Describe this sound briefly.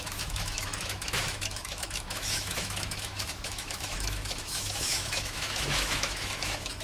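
Many mechanical cuckoo clocks ticking at once, their pendulum escapements making a dense, overlapping clatter of rapid clicks.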